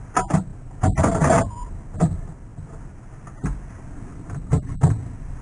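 A run of light knocks and clatters from a composting toilet's plastic seat and lid being handled, with the sharpest knock about four and a half seconds in.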